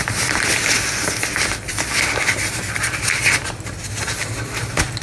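Hands handling a small container and its wrapping: light irregular rustling with scattered small clicks and taps, the sharpest about three seconds in.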